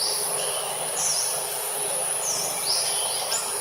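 Outdoor woodland ambience: a steady, high insect drone with short, high, swooping chirps repeating about once a second over it.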